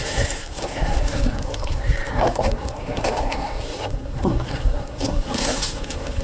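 Wind rumbling on the microphone and water lapping against a boat, with a few light knocks and rustles as a wire catfish net is hauled out of the water over the gunwale and a plastic bait bag is handled.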